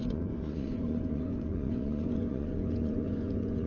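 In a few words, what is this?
engine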